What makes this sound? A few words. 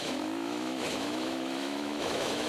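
dirt bike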